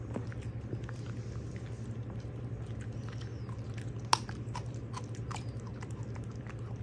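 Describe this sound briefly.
Small dog chewing and crunching a frozen raw chicken foot: scattered sharp crunches and clicks.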